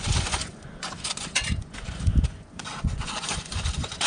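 A stick prodding a foil-wrapped fish packet in the coals of a campfire: irregular low thuds and knocks, with scattered sharp clicks and crinkles of the aluminium foil.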